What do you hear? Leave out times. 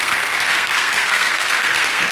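Congregation applauding.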